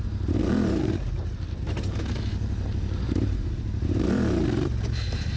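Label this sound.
quad engine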